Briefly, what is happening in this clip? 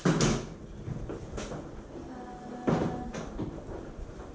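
Knocks and clunks of a front-loading washing machine's round glass door being swung and bumped while laundry is pushed into the drum, about six separate knocks.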